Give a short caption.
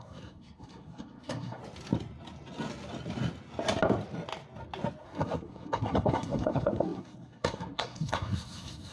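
Stones knocking together and a stone slab scraping over stone as it is slid into place to cover a well opening.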